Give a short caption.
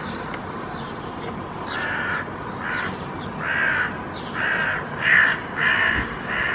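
A pair of hooded crows calling repeatedly in short runs of caws, scolding a dog that is near their fledgling, which has left the nest but cannot yet fly.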